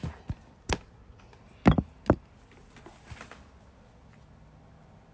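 Phone being handled close to its microphone: a handful of short knocks and taps, the loudest pair about two seconds in, then only faint room noise.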